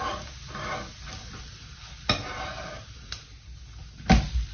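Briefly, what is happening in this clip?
Avocado talipatti flatbread frying on a hot tawa with a steady sizzle, while a metal spatula scrapes and taps against the pan in irregular sharp strokes.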